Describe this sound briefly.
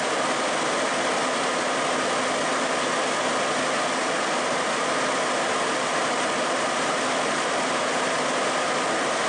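Fire engine's diesel engine running steadily at one unchanging pitch, a constant hum over a hiss.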